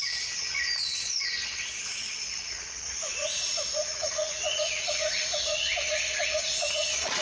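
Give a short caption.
Garden birds singing and chirping, with runs of rapidly repeated notes.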